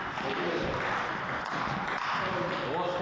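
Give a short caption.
Table tennis rally: the ball clicks sharply off the bats and the table in quick, irregular succession. Men's voices carry in the hall behind it.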